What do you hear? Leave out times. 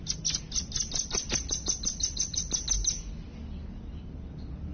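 Velvet-fronted nuthatch calling.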